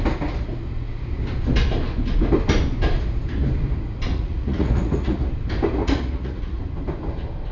Bade City, Taoyuan County - Tze-Chiang Train
inside the Tze-Chiang Train, from Zhongli station to Taoyuan station, Zoom H4n + Soundman OKM II